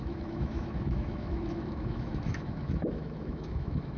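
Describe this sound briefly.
Boat motor idling in neutral, a low steady rumble, with a few knocks on the boat.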